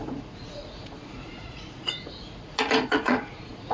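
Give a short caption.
A small steel spanner clinking and rattling against the metal of a Victa two-stroke lawnmower engine as the decompression valve is worked on.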